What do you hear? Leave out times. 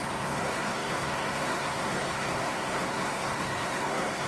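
Film perforating and rewinding machine running at speed: a steady, loud mechanical running noise with a faint even hum under it.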